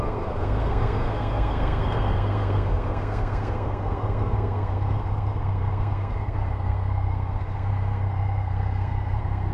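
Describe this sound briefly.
Yamaha MT-09's inline three-cylinder engine running as the bike pulls away. The note rises gently.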